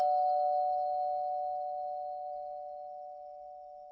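Two-note ding-dong doorbell chime. The lower second note strikes at the start, and both notes ring on together, fading slowly over about four seconds.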